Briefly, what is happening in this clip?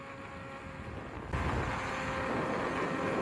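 Wind rush and road noise from riding an electric unicycle at speed, with a steady whine running underneath.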